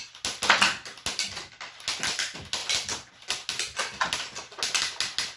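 A Lego gun firing rapidly, a fast, uneven run of sharp plastic clicks, mixed with the clatter of Lego bricks being knocked over as the shots hit the targets.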